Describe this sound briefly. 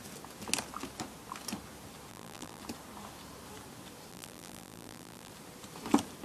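Guinea pigs moving about their cage.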